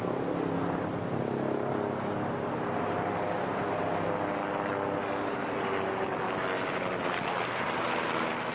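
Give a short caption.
Tour boat's engine running steadily under a constant rush of wind on the microphone.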